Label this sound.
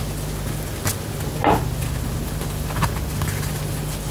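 knife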